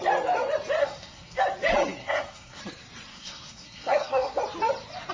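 A small dog yapping in quick runs of short, high barks, with brief pauses between the runs.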